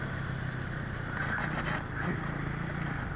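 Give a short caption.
A motorcycle engine running steadily.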